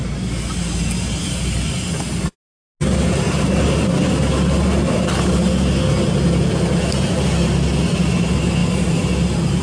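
Steady low rumble of outdoor background noise, like distant engine traffic, with an even hiss over it. It drops out to dead silence for about half a second some two and a half seconds in, then comes back a little louder, with a couple of faint clicks.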